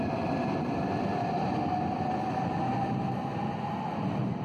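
Southeastern Class 395 Javelin electric train moving along the platform: a steady rumble of wheels on rail with an electric traction whine that rises slowly in pitch as it gathers speed, easing off a little near the end.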